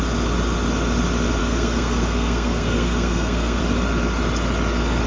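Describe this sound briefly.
Outdoor unit of an old ICP heat pump running with a steady hum and the rush of its condenser fan. The fan motor is turning again on a new run capacitor after the old one failed.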